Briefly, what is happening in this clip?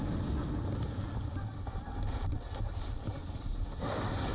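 Wind buffeting the microphone of a snowboarder's body-mounted camera during a downhill run.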